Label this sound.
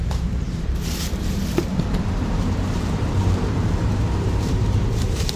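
plastic bag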